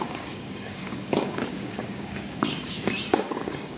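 Tennis ball struck by rackets and bouncing on a hard court during a rally: a few sharp pops, roughly a second apart.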